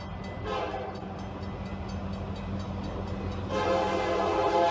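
Union Pacific diesel locomotive's air horn at a level crossing: a short blast about a second in, then a long, louder blast starting near the end, over the steady rumble of the approaching train.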